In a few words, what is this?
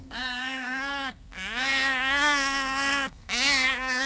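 sea otter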